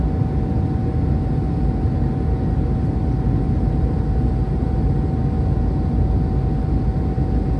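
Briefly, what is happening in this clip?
Cabin noise inside an Airbus A319-100 airliner during descent: a steady roar of jet engines and airflow, with a constant tone running through it.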